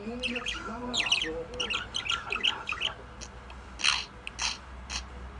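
Budgerigar chattering: a run of quick chirps and warbled notes for about three seconds, then a couple of short, harsh noises about four seconds in.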